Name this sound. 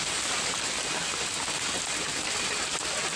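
rain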